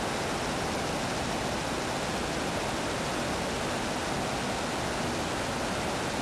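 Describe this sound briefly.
Many weaving looms running together in a weaving shed: a loud, steady, dense din with no separate beats or pauses.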